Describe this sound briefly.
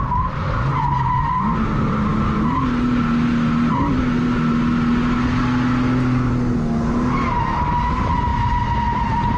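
Ford AU Falcon XR6's straight-six engine revving up and down while the car drifts, heard from inside the cabin.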